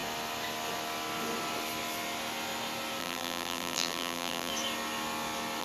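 Steady mechanical hum with a hiss, unchanging throughout, and a few faint, short, high chirps from birds about three and a half to four and a half seconds in.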